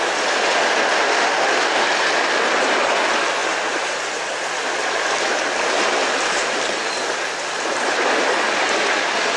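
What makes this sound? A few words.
ocean waves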